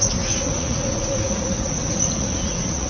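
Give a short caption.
Steady high-pitched insect chorus, with short chirps now and then and a few faint taps and clicks.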